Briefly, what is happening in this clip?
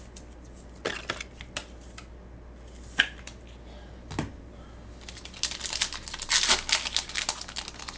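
Football trading cards being handled: scattered light clicks and snaps as cards are flipped and sorted.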